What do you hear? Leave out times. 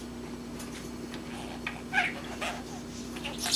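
Young budgerigar babbling in short, scattered chirps and squawks.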